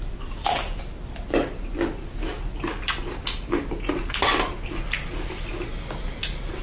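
Close-up eating sounds of crisp unripe green mango slices topped with bagoong shrimp paste: sharp crunching bites and wet chewing clicks at irregular intervals, with light clinks of a metal spoon.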